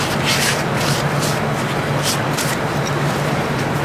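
A wet paper towel rubbing and rustling on a welded stainless steel plate as it wipes off citric-acid passivation paste, with a few faint short scrapes, over a steady low hum.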